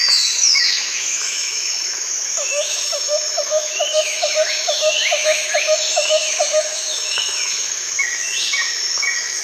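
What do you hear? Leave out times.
Outdoor chorus of birds and insects.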